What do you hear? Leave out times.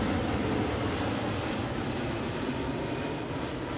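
Boeing 787-9 Dreamliner on final approach, flying low overhead.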